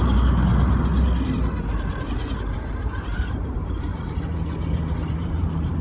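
Mini RC rock crawler's Xtreme 380X electric motor and drivetrain gears whirring under load as it climbs a rock face. The whir drops away about three and a half seconds in as the crawler crests the top.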